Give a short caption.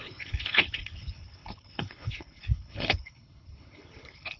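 Irregular crackling, crunching and rustling as the pieces of a crushed mobile phone and flattened foil are picked up and handled among railway ballast stones.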